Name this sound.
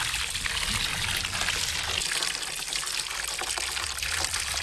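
pouring water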